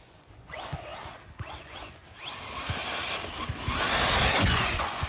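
Losi Tenacity DB Pro RC buggy driving, its electric motor and tyres giving several short rising sweeps, then a louder swell that peaks sharply about four and a half seconds in and eases off.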